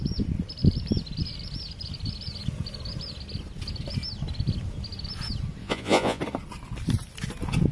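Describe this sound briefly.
A small bird chirping in quick repeated phrases of short high notes, over uneven low bumps from hands handling peppers on a metal steamer tray.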